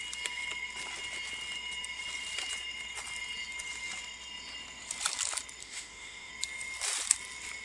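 Outdoor ambience: a few steady high-pitched tones underneath, with scattered short rustles and a sharp click about seven seconds in.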